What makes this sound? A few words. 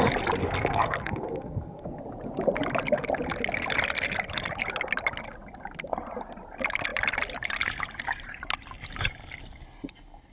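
underwater bubbles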